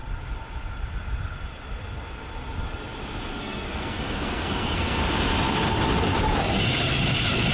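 Stadler FLIRT electric multiple unit approaching and passing close by, growing steadily louder from about three seconds in. Wheel and rail noise comes with a steady whine that drops slightly in pitch as the train goes by.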